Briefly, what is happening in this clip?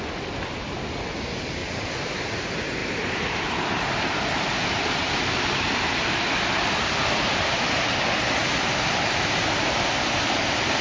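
Presque Isle River rapids and small falls pouring over rock ledges.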